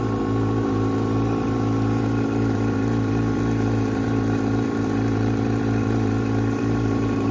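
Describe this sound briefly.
Honda 15 hp four-stroke outboard motor idling steadily on its first run of the year, out of the water with a garden hose feeding its cooling intake.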